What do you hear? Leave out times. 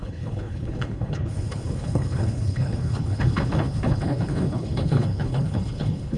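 Saxon IV K narrow-gauge Meyer-type steam tank locomotive pulling away.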